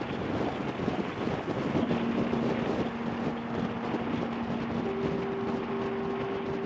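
Harley-Davidson motorcycle at highway speed: its engine running under heavy wind noise on the microphone, with road noise from a semi truck close alongside. A steady low whine comes in about one and a half seconds in, and a higher one joins about four and a half seconds in.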